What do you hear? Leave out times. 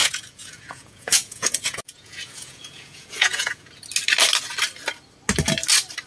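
Irregular sharp knocks and clinks of hard objects being handled, some ringing briefly.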